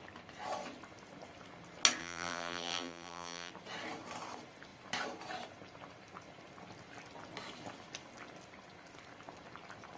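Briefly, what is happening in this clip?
Thick chicken gravy bubbling and simmering in a steel kadai, with a few sharp clicks of a ladle against the pan.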